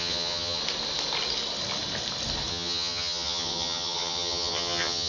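Fish frying in hot oil: a steady sizzle with small crackles and pops now and then.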